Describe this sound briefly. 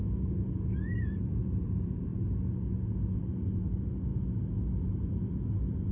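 Steady, loud drone of an airliner cabin on descent: jet engines and rushing airflow, with a constant low hum.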